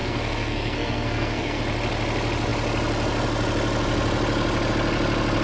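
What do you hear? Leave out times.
Yanmar F6 compact tractor's diesel engine idling steadily.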